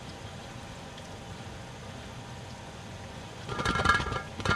Sound effects > Objects / House appliances
Subject : A cooking pan with a lid (probably to jar some stewed fruit), bobbing as the steam goes out. Date YMD : 2025 September 08 Location : Gergueil 21410 Bourgogne-Franche-Comté Côte-d'Or France. Sennheiser MKE600 with stock windcover P48, no filter. Weather : Processing : Trimmed and normalised in Audacity.